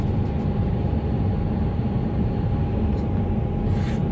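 Steady low background rumble with a faint constant thin hum through it: room noise.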